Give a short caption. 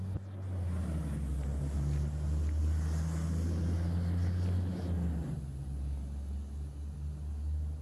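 A large road vehicle's engine running loud and close, its pitch shifting in steps.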